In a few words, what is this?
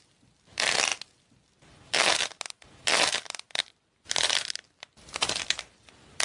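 crushed crafted object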